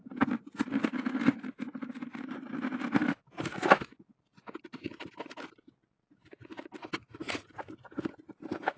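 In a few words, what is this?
plastic bottle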